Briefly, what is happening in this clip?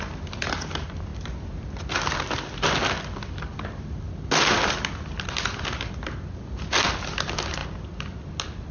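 Plastic bag crinkling and rustling as cats wriggle in it and paw at it. It comes in bursts.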